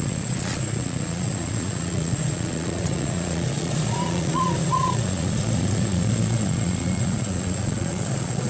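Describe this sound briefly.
Steady outdoor background hum with a thin, high, steady whine.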